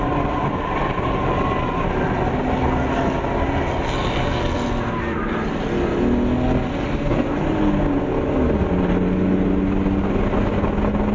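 A 2001 BMW 325i's straight-six engine running hard on a race track, heard from inside the cabin over loud road and wind noise. Its pitch shifts and glides several times in the middle, then holds steady near the end.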